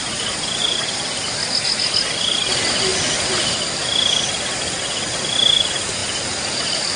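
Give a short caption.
Insects chirping.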